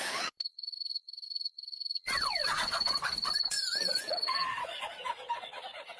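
Cricket chirping: a high, rapidly pulsed trill, heard alone for about two seconds, then carrying on under a busier mix of noise and gliding voice-like sounds until it stops a little past the middle.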